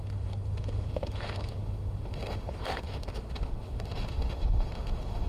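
Short-beaked echidna feeding on ants in a rotting log: small clicks and scratchy snuffling from its snout probing the wood, with two louder hissing bursts about one and a half and three seconds in, over a steady low rumble.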